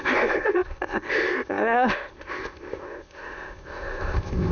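A person's voice in two short cries, the second rising in pitch, followed by a steady hiss.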